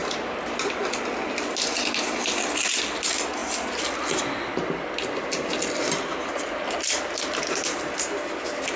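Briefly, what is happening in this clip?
Masking tape being peeled and aluminium foil crinkled as they are pulled off spray-painted PC fan frames.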